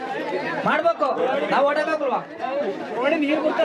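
Speech: several people talking in a crowd, with chatter around a man speaking into a handheld microphone.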